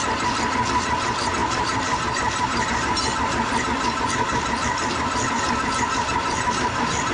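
Vertical milling machine with a shell cutter milling a pistol frame held in the vise: a steady cutting rasp with a constant high whine, unbroken throughout.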